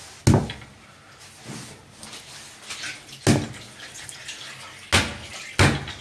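Raw chicken leg quarters dropped one by one onto a bamboo cutting board: four loud, wet thuds a second or more apart, with a few softer knocks between them.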